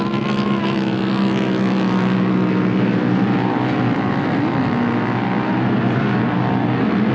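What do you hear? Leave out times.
UTV race engines running hard on a dirt track, the revs rising and falling as the side-by-sides race by.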